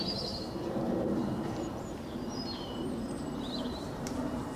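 Low steady rumble of a distant approaching Class 37 diesel locomotive, with birds chirping briefly over it.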